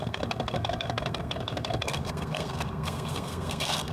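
Wire whisk beating in a ceramic mixing bowl: a fast, even clicking against the bowl's side while olive oil is drizzled in to emulsify the aioli. Near the end comes a brief crinkle of aluminium foil.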